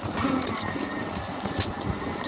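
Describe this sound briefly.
Metal-on-metal clicks and light taps of an Allen key turning and being reset in a bolt head on a steel bike-rack frame, scattered irregularly.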